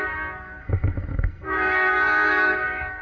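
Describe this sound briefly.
Norfolk Southern diesel locomotive's air horn sounding two long blasts, a chord of several tones.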